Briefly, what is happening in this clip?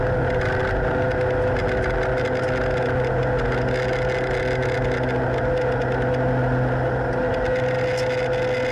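Twin PT6A turboprop engines and propellers of a Beechcraft King Air at high power, heard in the cockpit during the takeoff run and climb-out. It is a steady loud drone with steady whining tones.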